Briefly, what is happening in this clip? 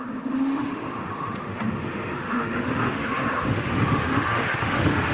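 Gunai MX25 electric bike under way on a road.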